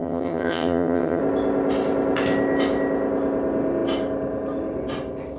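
A sustained, gong-like ringing drone of several held tones with a shimmering beat, swelling about half a second in and easing off near the end, with scattered light clicks and taps over it.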